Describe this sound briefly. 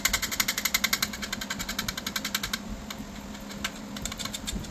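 Ratchet wrench clicking rapidly as outboard powerhead mounting bolts and nuts are run down.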